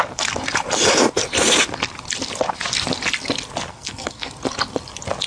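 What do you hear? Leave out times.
Close-miked eating of black bean noodles: wet chewing and mouth-smacking clicks throughout, broken by a few longer slurps of noodle strands.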